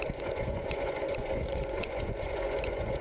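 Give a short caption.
A bicycle riding along an asphalt road: steady road and wind noise with many small rattles as the bike and its metal rack jolt over the surface.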